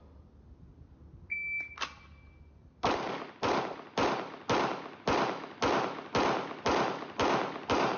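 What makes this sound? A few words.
pistol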